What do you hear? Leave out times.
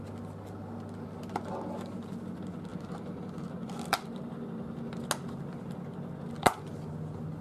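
A knife in its plastic sheath and a leather oversheath being handled: soft rustling with scattered sharp clicks and taps.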